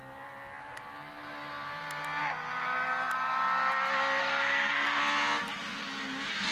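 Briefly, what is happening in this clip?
Citroën C2 rally car's engine driven hard on a gravel stage, revs climbing and dropping back at several gear changes, louder as it nears.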